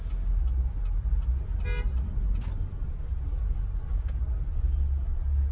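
Low, steady rumble of a car heard from inside the cabin, with one short horn toot about one and a half seconds in.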